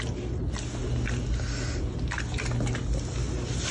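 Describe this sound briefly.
A pug crunching and chewing a piece of raw carrot, with irregular crisp crunches throughout.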